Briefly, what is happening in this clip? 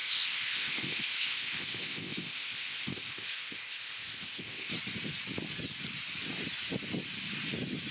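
A very large flock of small songbirds massed in treetops, calling all at once in a dense, unbroken chatter.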